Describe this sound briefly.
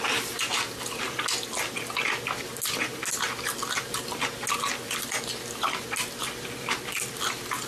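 Close-miked biting and chewing of sauce-dipped fried chicken wings: a string of short, wet mouth clicks and smacks.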